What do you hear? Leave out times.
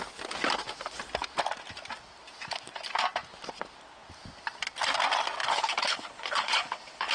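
Small metal tins being handled: a string of light clicks, taps and rattles as a tin box is set down, its hinged lid opened and smaller tins inside are moved about.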